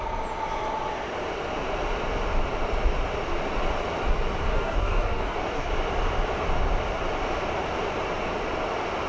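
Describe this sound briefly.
An electric High Capacity Metro Train (HCMT) running past: a steady rush of wheels on rail.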